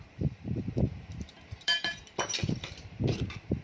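A metal teaspoon clinking against a stainless steel bowl while salt is spooned onto shredded napa cabbage, with a sharp ringing clink a little under two seconds in and softer knocks of handling around it.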